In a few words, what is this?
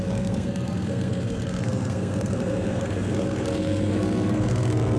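diesel locomotive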